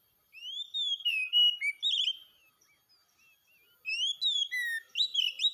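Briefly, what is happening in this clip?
Oriental magpie-robin singing in full voice.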